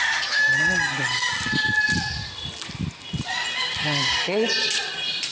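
A rooster crowing: one long, drawn-out call that holds nearly level for about two and a half seconds, followed by a few low thumps.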